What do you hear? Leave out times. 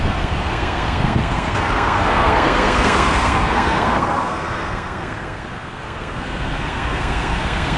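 Jet engines of Ryanair Boeing 737-800s, a steady rushing jet noise that swells and fades as the aircraft move.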